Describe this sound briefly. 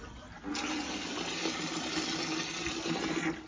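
A knock.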